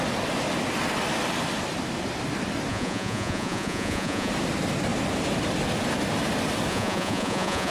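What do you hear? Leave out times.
Ocean surf breaking and washing up a sandy beach.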